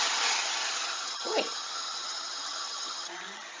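Dry pea soup mix poured into a pot of boiling water, hissing loudly as it hits the water, then easing to a steadier hiss of the boil.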